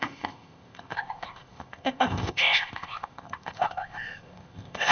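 Two people laughing in short, high-pitched bursts of giggling and breathy gasps, one of them heard over a phone video call.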